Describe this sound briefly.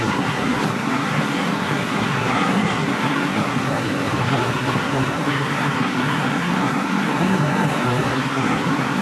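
Beagle Pup 150's four-cylinder Lycoming piston engine and propeller heard from inside the cabin in flight: a loud, steady drone with small shifts in pitch, over a rushing noise.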